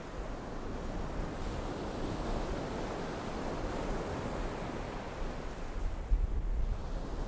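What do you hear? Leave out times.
Rough surf breaking and washing up a sandy beach, a continuous roar of water that swells and eases wave by wave.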